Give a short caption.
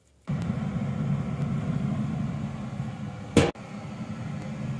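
Pellet grill running.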